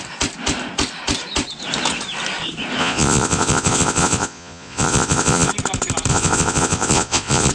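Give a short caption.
Airsoft rifles firing.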